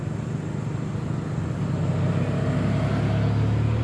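Motor vehicle engine running close by, getting louder about two seconds in as it passes.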